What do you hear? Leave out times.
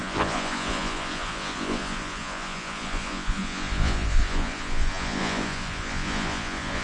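Steady outdoor noise with a few faint high chirps.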